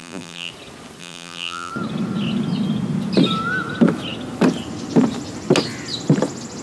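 Birds chirping, with a couple of short whistled calls, over a low rumble that begins about one and a half seconds in. From about three seconds in come footsteps at a walking pace, roughly two a second. A faint, steady, high-pitched buzz joins about halfway through.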